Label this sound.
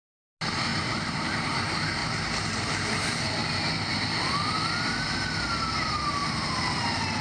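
siren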